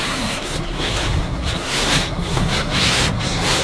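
A steady rustling, rubbing noise with irregular faint scrapes.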